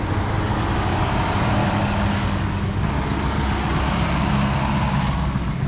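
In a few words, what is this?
tractor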